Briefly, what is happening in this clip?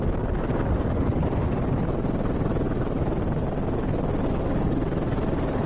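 Helicopter landing on a helipad: loud, steady rotor and turbine engine noise, close up from a camera fixed to the fuselage.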